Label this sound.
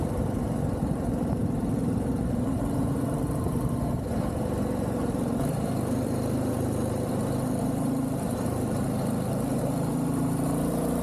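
motorcycle engine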